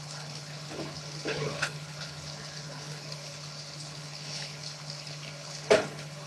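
Garlic cloves, shallots and green chillies sizzling in oil in an aluminium kadai, a steady frying hiss. A few soft clicks near one and a half seconds in and one sharp click about five and a half seconds in.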